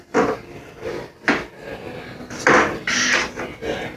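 A plastic toy scoop knocking and clattering against a wooden desk and a holder fixed to it: several separate knocks, the loudest about two and a half seconds in.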